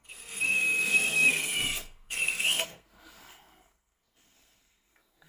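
Power tool cutting a hole through a plasterboard ceiling. It runs for about two seconds with a whine that drops in pitch as it bites, stops, then gives one short second burst.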